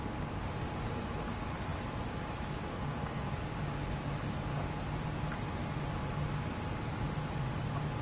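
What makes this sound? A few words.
cricket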